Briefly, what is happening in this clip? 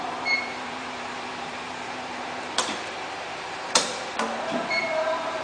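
Horizontal ice-lolly flow-wrapping machine running.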